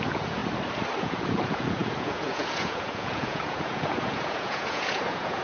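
Shallow river water running, with wind noise on the microphone, and brief splashes of water twice, about two and a half seconds in and about four and a half seconds in, around an elephant bathing in the river.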